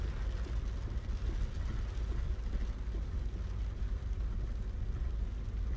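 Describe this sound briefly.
Torrential rain drumming on the roof of a car as it drives, heard from inside the cabin, over the car's running engine.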